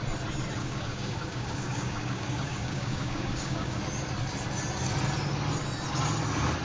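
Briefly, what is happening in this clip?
Fox-body Mustang engines idling with a steady low rumble.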